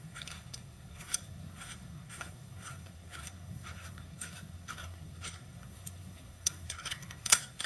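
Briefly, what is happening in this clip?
Small metal clicks and clinks, scattered irregularly, as nuts, bolts and washers are handled and fitted by hand onto a motorized-bicycle rear sprocket and its hub mount.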